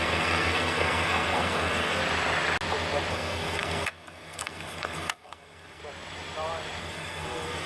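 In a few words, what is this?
aircraft engine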